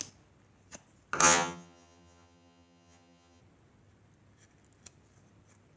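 Light handling sounds of a small paper butterfly being curled between the fingers: a couple of small clicks, one louder brief rustle about one and a half seconds in, then a few faint ticks.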